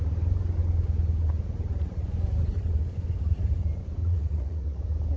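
Steady low outdoor rumble, fluctuating slightly in level, with a faint hiss above it.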